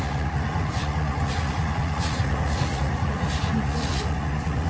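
A car driving at steady speed: a constant low engine and road rumble under a steady hiss of tyre and wind noise.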